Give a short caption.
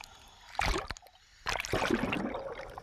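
Underwater sound picked up by a camera below the surface: irregular sharp clicks and crackles, with several bursts of bubbling and rushing water.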